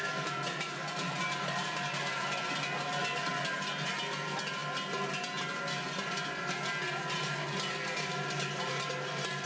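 Many large bells worn on the belts of Glöckler runners, clanging and ringing together in a dense, steady jangle as the runners pass.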